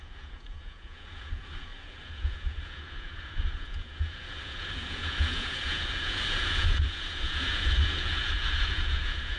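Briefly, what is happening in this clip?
Mountain bike running fast down a rocky gravel trail: a steady rush of tyre and wind noise on the microphone, with constant low thumps as the bike and camera are jolted over rocks.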